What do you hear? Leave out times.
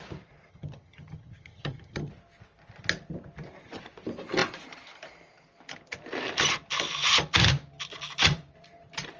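Hands handling a plastic dryer receptacle and its wiring at an open wall box.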